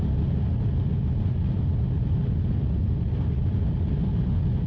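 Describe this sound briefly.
1984 Honda VF500F Interceptor's 498cc V4 engine running at steady freeway speed, about 85 mph, its drone mixed with wind rush on the microphone. The sound holds steady, with no revving or gear changes.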